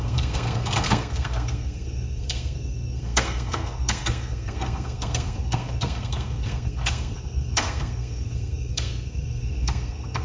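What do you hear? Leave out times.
Irregular clicks and taps of a hand screwdriver working screws and plastic parts being handled on a DVD player's disc drive mechanism.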